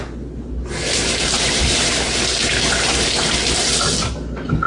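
Sink faucet running for about three and a half seconds while hands are washed under it, turned on about a second in and shut off about four seconds in.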